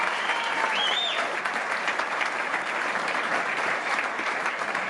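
Audience applauding, a dense steady clapping, with a brief high rising-and-falling tone about half a second in.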